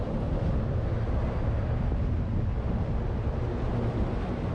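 Wind buffeting the microphone in a steady low rumble, with the outboard motor of a passing center-console boat running underneath it.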